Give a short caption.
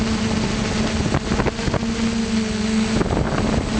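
Multirotor drone's propellers running with a steady hum of unchanging pitch, heard from the drone's own camera, with wind rushing and gusting on its microphone.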